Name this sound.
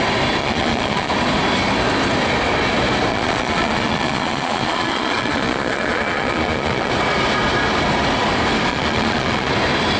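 freight train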